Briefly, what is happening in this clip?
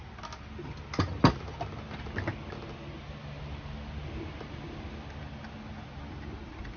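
Sharp clicks and knocks from handling a turbine motor assembly in its sheet-metal cabinet.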